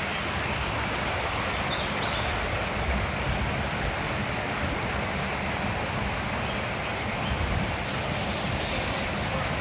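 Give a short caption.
Creek water rushing over rocks in a steady, even rush.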